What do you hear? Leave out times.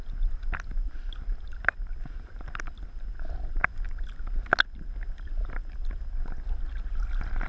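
Water sloshing and gurgling around a dog swimming, heard through a GoPro strapped to its back, with a steady low rumble and scattered small ticks.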